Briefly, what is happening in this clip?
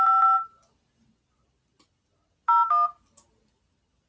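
Touch-tone phone keypad tones as a number is dialed.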